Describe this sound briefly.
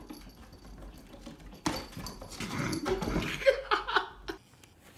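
A cat leaving a wall-mounted cat-tree shelf.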